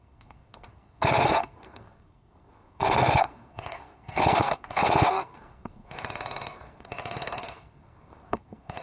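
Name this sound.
airsoft rifle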